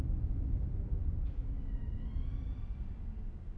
Corniglia, hostel - wind barging in
there was quite a big gap under the door and the wind was wailing through it, carrying sounds of the village with it. hostel staff moving about on the other side.